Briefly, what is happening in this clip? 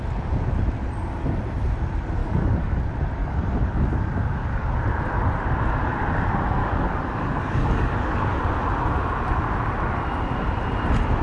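City road traffic heard from a moving bicycle.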